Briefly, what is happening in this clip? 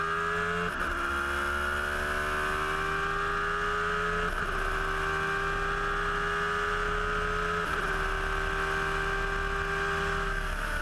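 Formula One car's engine heard onboard at speed.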